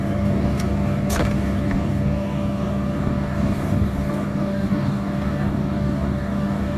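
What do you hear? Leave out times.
DF11 (Dongfeng 11) diesel locomotive engine sound played by a LokSound v4 model-train sound decoder through a woofer speaker, running steadily with a constant low hum.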